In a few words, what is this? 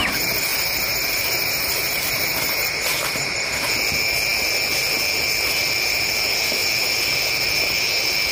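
insects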